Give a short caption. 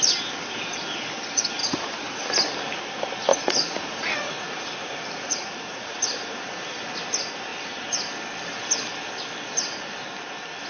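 A domestic cat meows a few times with short falling calls.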